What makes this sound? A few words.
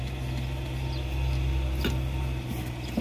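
control arm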